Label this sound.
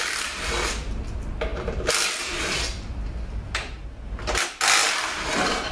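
ratchet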